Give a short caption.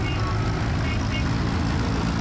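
Tractor engines running steadily and loudly as tractors drive past in a parade.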